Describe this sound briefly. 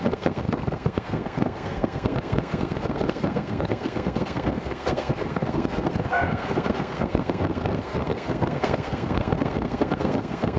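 TH3501 diesel railcar running along the line, heard from inside the car: a steady rumble of engine and wheels on rail, with many small clicks and rattles.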